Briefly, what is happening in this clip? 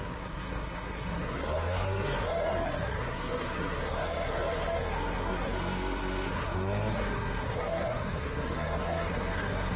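Motor scooter engine running steadily.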